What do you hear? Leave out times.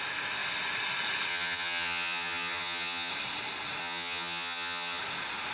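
SkyWest CRJ200 regional jet's two rear-mounted GE CF34 turbofans running at taxi power as the jet rolls past: a steady high-pitched turbine whine over a hiss.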